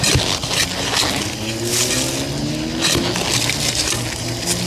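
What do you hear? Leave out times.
Shovel digging a planting hole.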